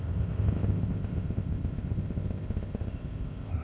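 Harley-Davidson Sportster's air-cooled V-twin running at low speed with a steady low rumble, filling out slightly about half a second in.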